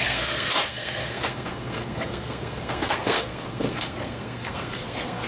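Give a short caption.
Hair-cutting scissors snipping wet hair close to the microphone: sharp metallic snips at an irregular pace, some in quick runs of several.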